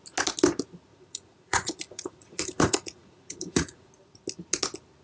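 Typing on a computer keyboard: single key clicks at an uneven pace, with short pauses between small runs of keystrokes.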